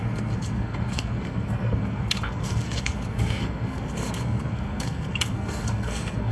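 Close-miked wet chewing and mouth smacks of a person eating soft, sauce-coated intestine: irregular squishy clicks and smacks over a steady low hum.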